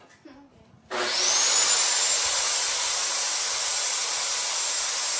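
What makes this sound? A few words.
power saw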